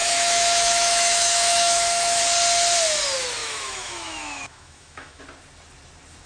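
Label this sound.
vacuum cleaner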